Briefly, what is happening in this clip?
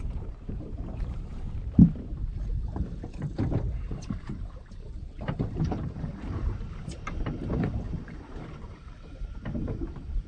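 Water slapping and sloshing irregularly against the hull of a small boat at sea.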